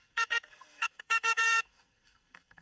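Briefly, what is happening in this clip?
A loud horn-like signal tone sounded in blasts at one steady pitch.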